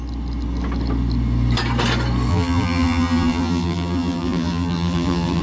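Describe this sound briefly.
SANY SY55C mini excavator's diesel engine running steadily, with repeated sharp metallic clanks and knocks from the bucket, boom linkage and steel tracks as it works in wet mud.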